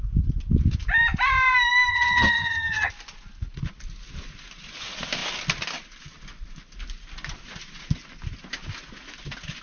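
A rooster crowing once: one long call of about two seconds, starting about a second in, level and then dropping slightly at the end. A few seconds later there is a rustle, with light knocks here and there.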